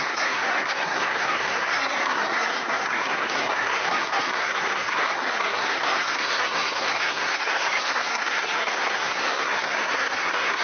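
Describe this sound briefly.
Audience applauding, a dense, steady clapping that holds at an even level throughout.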